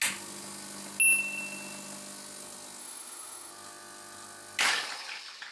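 Gaggia Classic Pro's vibratory pump humming steadily as it pumps water against the blind disc during a water-only backflush, with a sharp click and brief ring about a second in. Near the end the pump stops and the three-way solenoid valve releases the pressure with a sudden hiss that fades away.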